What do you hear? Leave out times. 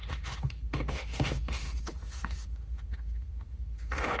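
Paper sticker sheets rustling and crinkling, with small clicks and taps as stickers are peeled off with metal tweezers and pressed into a planner.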